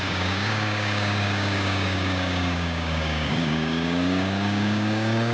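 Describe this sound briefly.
Triumph Sprint ST 955i's three-cylinder engine heard from the rider's seat, its revs climbing and falling again and again as it accelerates out of bends and slows into them, with a few abrupt pitch changes at gear shifts. A steady rush of wind runs underneath.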